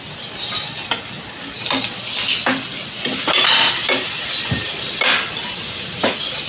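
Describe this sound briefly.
Pork sizzling in a frying pan while a metal spatula stirs it.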